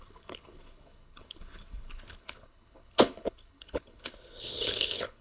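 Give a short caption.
Close-up mouth sounds of eating a sauce-coated seafood boil and corn on the cob: chewing, lip smacks and finger sucking.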